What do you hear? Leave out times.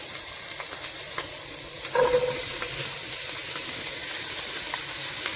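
Diced onion sizzling in hot oil and butter in a stainless steel pot.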